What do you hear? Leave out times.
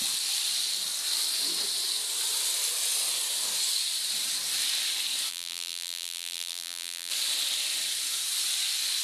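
Garden hose spray nozzle hissing steadily as a fine jet of water sprays onto chopped straw, wetting it as oyster mushroom substrate.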